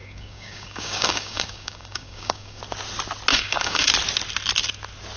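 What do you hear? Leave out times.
Irregular crinkling and crackling noises made of sharp clicks and short rustles, in three loose clusters, over a faint steady hum.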